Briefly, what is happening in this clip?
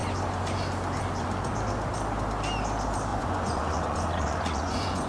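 Steady outdoor background rumble with a few short bird chirps over it.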